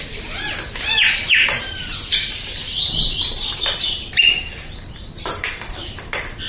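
Birds chirping in quick, repeated calls that rise and fall in pitch, over the clinks of a utensil stirring batter in a bowl. One sharp clink, about four and a half seconds in, is the loudest sound.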